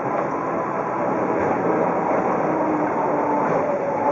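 Sassi–Superga rack railcar rolling slowly into the station: a steady rumble of wheels and running gear on the rack track, with faint whining tones.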